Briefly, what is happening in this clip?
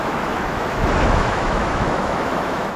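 Surf washing on the beach with wind on the microphone, a steady rushing noise.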